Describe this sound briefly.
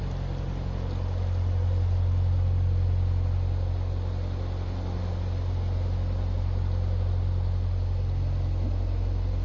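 A narrowboat's diesel engine chugs steadily at low cruising speed with a deep, even hum, under the loud roar of motorway traffic as the boat passes beneath a motorway bridge.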